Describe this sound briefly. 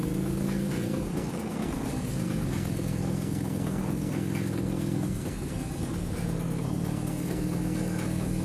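Motorcycle engine running as the bike rides along.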